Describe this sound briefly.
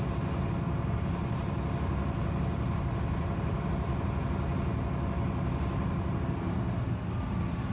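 A MAN NL323F city bus with a MAN D2066 diesel engine and ZF EcoLife automatic gearbox, cruising at steady speed, heard from inside the cabin as a loud, steady drone.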